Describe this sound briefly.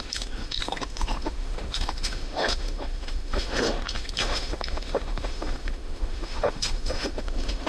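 A person eating with their mouth close to the microphone: wet chewing and lip smacking, a steady string of irregular short clicks and squelches.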